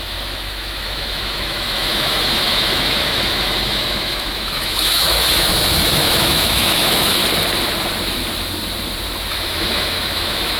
白沙村, Beigan Township - Sound of the waves
Small pier, Sound of the waves